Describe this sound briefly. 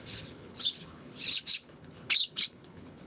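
A flock of Eurasian tree sparrows chirping in quick clusters of short, sharp chirps, on and off all through.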